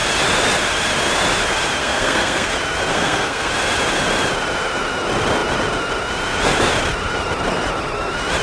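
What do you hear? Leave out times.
Wind rushing over the microphone of a camera in flight, with a steady high whine that wavers slightly in pitch.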